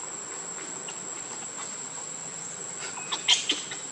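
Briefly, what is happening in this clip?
Insects calling.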